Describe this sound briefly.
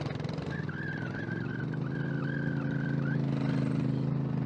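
Worn 212cc single-cylinder go-kart engine, which is on its last legs and leaking oil, running steadily at low speed.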